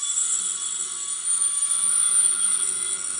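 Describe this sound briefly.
A small rotary tool with a pink grinding-stone point runs at high speed against the steel handle of a pair of scissors, a steady high whine with scraping as it grinds down the rust pitting and throws sparks.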